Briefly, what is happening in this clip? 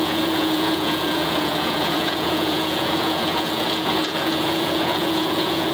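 John Deere 4020 tractor's six-cylinder engine running steadily under load while pulling a flex-wing rotary cutter through dry stubble. The sound is one even machine drone with a strong steady hum that does not change.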